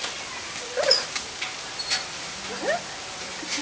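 Dog giving short, rising whines, one about a second in and another near three seconds.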